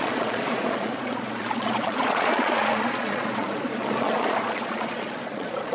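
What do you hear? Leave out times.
Ocean surf.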